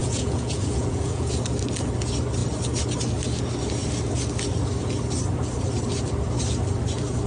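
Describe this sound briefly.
Jute twine scratching and rubbing as hands wind it round and round the fabric-covered top of a craft pumpkin, with a couple of small ticks, over a steady low hum.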